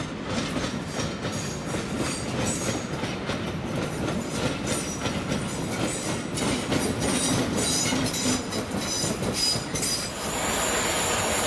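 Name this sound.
steam train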